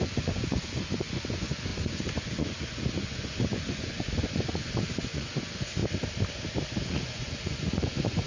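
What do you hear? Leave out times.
A running fan: a steady, fluttering rush of air noise, deepest in the low end, as the moving air buffets the microphone.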